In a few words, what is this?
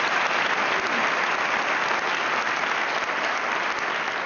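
audience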